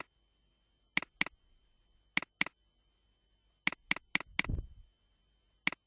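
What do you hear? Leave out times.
Computer mouse button clicks.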